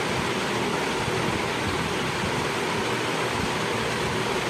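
Mutton, onion and tomato masala bubbling and sizzling steadily in an open aluminium pressure cooker on the stove.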